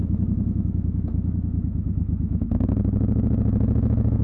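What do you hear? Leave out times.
Triumph Scrambler 1200 XC's parallel-twin engine running at low speed.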